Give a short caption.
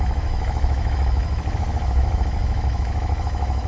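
Royal Enfield 650 parallel-twin motorcycle engine running steadily at an even pitch, with no revving.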